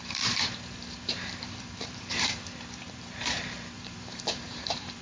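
A husky chewing and biting into an apple, with crisp crunches: the loudest about half a second in, then softer ones about once a second.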